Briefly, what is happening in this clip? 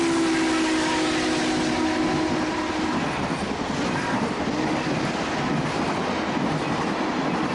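Southern Pacific 4449, a 4-8-4 steam locomotive, blows two long blasts on its steam whistle, a chord of several tones at once.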